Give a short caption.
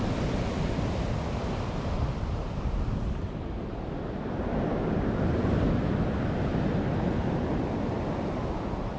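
Black Sea surf breaking on a pebble beach.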